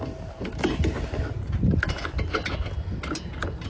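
Dump cart's plastic tow handle and metal hitch pin being handled: a string of separate clicks and knocks as the pin and its clip are worked at the handle.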